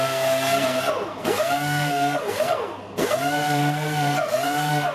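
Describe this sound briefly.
Random orbital sander running at a steady high whine while sanding primer on a plastic bumper.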